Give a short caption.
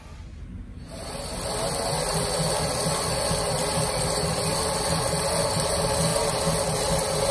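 XCADEY ZEE smart trainer running as the bike is pedalled, the rear tyre spinning on its roller: a steady whirring whine with a wavering pitch.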